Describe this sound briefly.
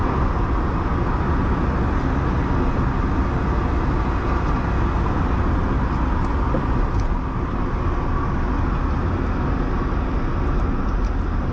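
Steady car road noise heard inside the cabin while driving along a city street: a low rumble of engine and tyres on asphalt.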